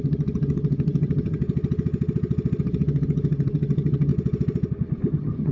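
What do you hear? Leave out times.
Motorized banca's freshly repaired engine running steadily under way, a fast, even putter.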